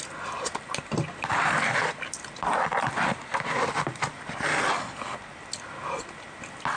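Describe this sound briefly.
Eating sounds: a metal spoon clicking and scraping against a black plastic takeaway tray as the last of the curry and rice is scooped up, with chewing in between.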